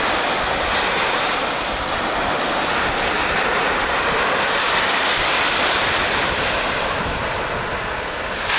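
Steady rushing noise of sea wind buffeting the microphone, mixed with surf.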